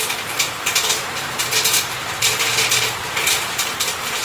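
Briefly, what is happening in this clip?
Steady rain hiss throughout.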